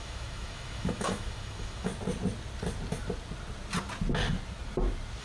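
Light clicks and metal clinks of an adjustable wrench and hose fittings being handled while hydraulic hoses are fitted to a top link cylinder, with two louder knocks about four and five seconds in.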